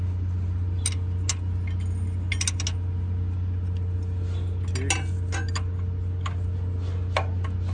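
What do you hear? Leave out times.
Steady low machinery hum with scattered sharp metallic clinks and ticks of metal on metal, irregularly spaced.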